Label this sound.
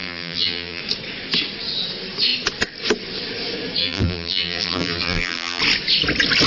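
water splashing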